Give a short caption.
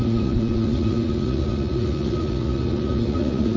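Steady machine hum with two strong low tones and an even noise under them: a hydraulic scrap-metal baler's power unit running, its electric motor and pump.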